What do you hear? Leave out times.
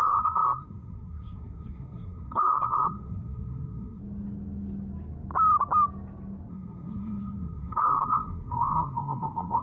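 Zebra dove (perkutut) singing.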